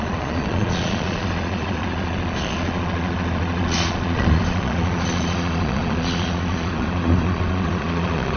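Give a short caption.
Automated side-loader garbage truck running as it works its way along the street, with repeated short air-brake hisses and clunks.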